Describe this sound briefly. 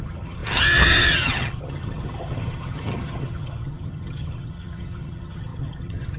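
Steady low hum of a boat's idling outboard engines.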